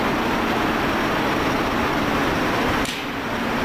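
Steady industrial background noise of a large factory hall, an even hiss and hum, which drops abruptly to a quieter level about three seconds in.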